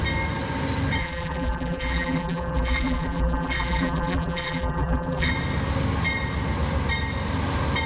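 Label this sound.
diesel locomotive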